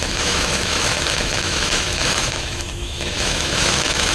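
Small indoor firework fountain burning, a steady hiss of spraying sparks with a few sharp crackles.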